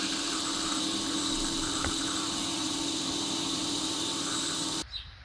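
Ultrasonic cleaner running with a loud, steady buzzing hiss while bike parts soak in its stainless-steel tank. It cuts off abruptly about five seconds in, leaving a much quieter background with a few light ticks.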